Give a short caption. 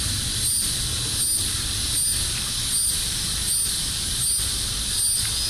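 Nature field recording played back.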